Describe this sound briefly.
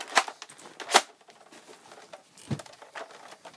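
Handling and rustling noises close to the microphone.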